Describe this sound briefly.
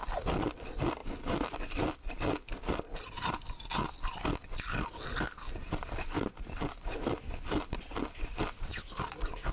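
Close-miked chewing of thin ice.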